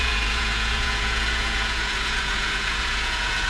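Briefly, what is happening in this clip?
Pronar 82SA tractor's diesel engine running steadily while pulling a cultivator, heard from inside the cab.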